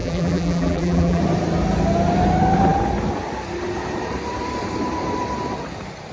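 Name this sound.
go-kart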